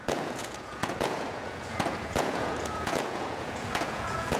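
Firecrackers going off: about ten sharp bangs at uneven intervals, some in quick pairs.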